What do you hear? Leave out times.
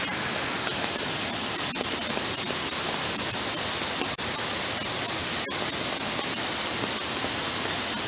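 Heavy rain falling onto a flooded paved path while floodwater runs across it: an even, steady hiss with no let-up.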